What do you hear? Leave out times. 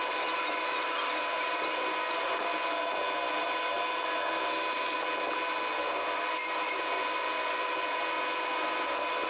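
Pencil scratching softly on paper as it shades, with a few light taps, over a steady whine of several high tones.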